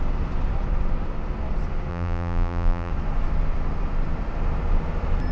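A bus running at highway speed, heard from on board: a steady, loud low rumble of engine and road noise. A brief higher-pitched sound comes in near the end.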